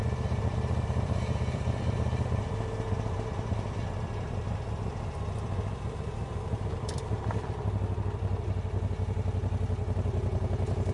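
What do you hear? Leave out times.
Moto Guzzi California II's V-twin engine running steadily while under way, heard from the rider's seat.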